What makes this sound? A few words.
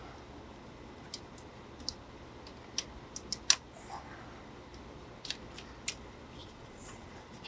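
socket wrench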